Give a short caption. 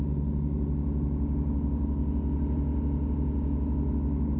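Fishing boat's engine running steadily as the boat gets under way.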